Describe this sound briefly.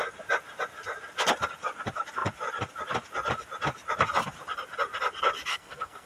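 Heavy breathing from a man exercising, with scattered soft thuds and scuffs of sneakers and hands on the floor as he jumps, drops to the floor and does push-ups.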